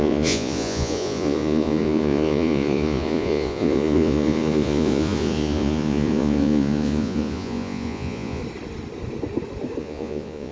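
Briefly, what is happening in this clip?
MEMU electric multiple unit coaches rolling past close by: a steady rumble of wheels on rail.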